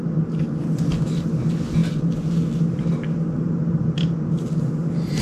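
Small clicks and rustles of plastic drone frame parts being handled and set down on a bench, with a short scrape near the end, over a steady low hum.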